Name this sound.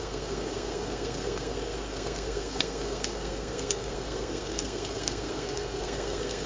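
frying onion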